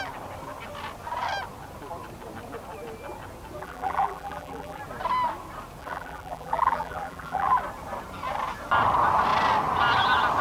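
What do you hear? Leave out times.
A flock of common cranes and geese calling: many separate honking and trumpeting calls, overlapping.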